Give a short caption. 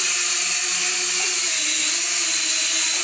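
Eachine H8C mini quadcopter hovering, its four small motors and propellers giving a steady high buzzing whine over a hiss. The pitch wavers briefly a few times as the throttle is adjusted.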